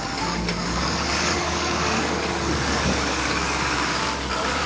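A large truck's engine running steadily close by, under a loud, even rushing noise.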